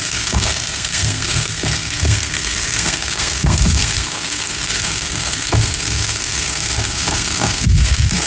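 Rice with egg and grated carrot sizzling in a frying pan as it is stirred: a steady frying hiss, with a few knocks of the stirring utensil against the pan.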